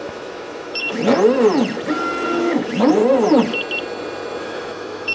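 Geeetech E180 3D printer's stepper motors moving the axes twice: each move whines up in pitch as the motor speeds up and back down as it slows, and a third move starts near the end. These are positioning moves during build-plate levelling. Short high beeps sound between the moves.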